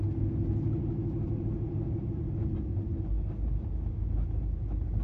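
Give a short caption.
Semi truck's diesel engine running and road noise heard from inside the cab while driving, a steady low rumble.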